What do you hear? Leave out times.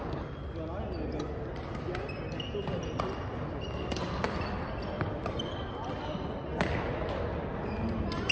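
Badminton rally: sharp cracks of rackets striking the shuttlecock, short high squeaks of shoes on the gym floor, and steady background chatter from people around the courts.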